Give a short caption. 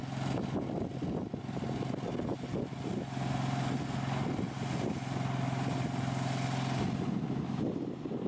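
Fire truck's engine running steadily to drive its water pump, under the loud hiss of water jetting from a hose nozzle.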